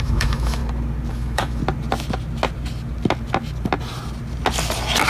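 Felt-tip marker tapping and scratching on a sheet of paper laid on a hard surface, a scattering of sharp ticks. Near the end the paper sheet is handled and lifted, rustling.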